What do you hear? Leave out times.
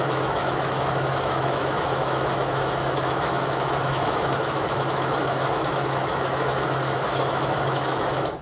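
Steeger USA vertical harness braiding machine running at speed, its bobbin carriers circling the braiding deck with a dense, rapid rattle over a steady low hum.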